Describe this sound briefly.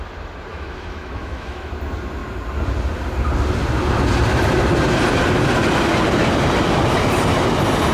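A General Motors-engined 201 class diesel locomotive hauling a long container freight train through a station at speed. The locomotive's low rumble builds as it approaches.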